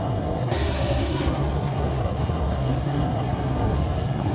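The Caterpillar C9 ACERT diesel engine of a Neoplan AN459 articulated bus, running with a steady low rumble as heard from inside the bus. About a second in comes a short hiss of compressed air from the bus's air system.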